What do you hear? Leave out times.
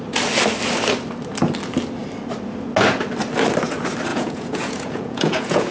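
Plastic packaging and bubble wrap crinkling as parts are unpacked.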